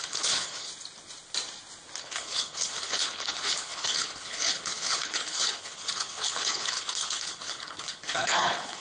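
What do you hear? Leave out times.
Plastic courier mailer bag crinkling and crackling as it is handled and pulled open by hand.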